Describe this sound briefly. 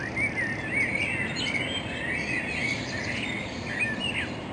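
Dawn chorus of many songbirds singing and chirping at once.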